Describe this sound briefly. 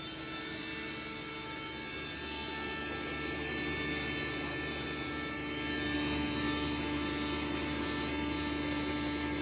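A 20 HP double-chamber stoneless grinder with blower and cyclone running steadily while grinding split chana dal into besan: a whine of many steady tones over a low hum.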